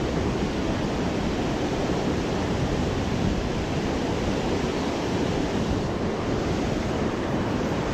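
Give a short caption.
Steady rushing of whitewater pouring over a dam spillway into the river.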